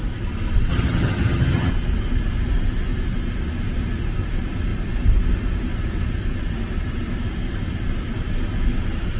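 Low, steady rumble inside a Boeing 777-300ER cabin as the airliner rolls on the ground after landing, with a few louder bumps from the wheels.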